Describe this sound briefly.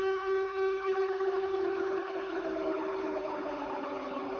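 Air-raid siren winding up to a steady wail and winding back down, three rises and two falls over the stretch.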